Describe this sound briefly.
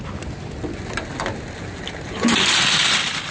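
A large flock of racing pigeons taking off from a transport trailer.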